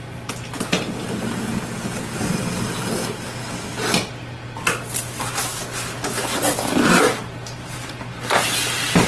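A cardboard box being opened: a utility knife scraping along the packing tape, then the cardboard flaps rubbing and folding back. Irregular scrapes and rustles, with a few louder knocks and rustles near the end.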